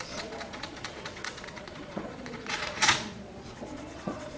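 Coloured pencil scratching on heavy Bristol paper in quick, short shading strokes, with one louder, longer scrape about three seconds in.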